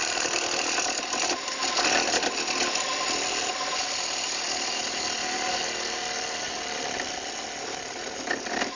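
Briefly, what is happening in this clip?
A freshly sharpened turning gouge cutting a spinning bowl blank on a wood lathe, the blank being what the turner believes is carrot wood. The sound is a steady scraping cut over the running lathe, with a few brief breaks, and the fresh edge is cutting cleanly.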